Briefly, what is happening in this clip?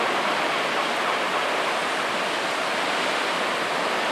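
Steady rush of sea surf washing over the rocky foreshore.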